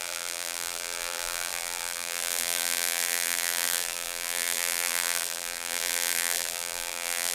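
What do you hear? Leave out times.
Hand-held hair dryer blowing steadily, used to push wet acrylic pour paint across the canvas.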